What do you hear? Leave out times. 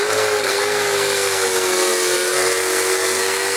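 Pulling truck's engine held at high revs as it drags a weight-transfer sled.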